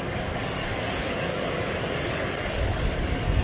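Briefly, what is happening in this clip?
Airbus A320's CFM56 jet engines running at low taxi thrust as the airliner taxis after landing: a steady jet hiss.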